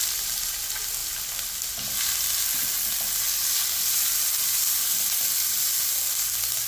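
Diced onion, green pepper and garlic hit hot oil in a frying pan and start to sizzle suddenly, then keep sizzling steadily while a spatula stirs them.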